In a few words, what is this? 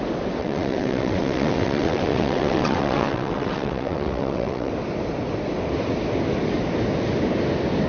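ocean surf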